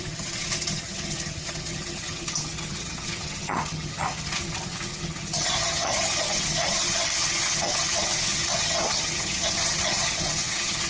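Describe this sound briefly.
Chopped vegetables sizzling in hot oil in a metal kadhai while a perforated metal spatula stirs them, scraping and clicking against the pan.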